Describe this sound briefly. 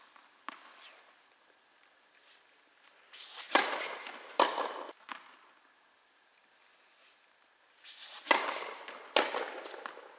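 Tennis balls struck by rackets and bouncing on an indoor hard court.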